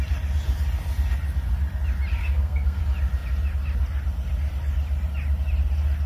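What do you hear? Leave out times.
Steady low rumble of a Romanian GM-class diesel locomotive and its train.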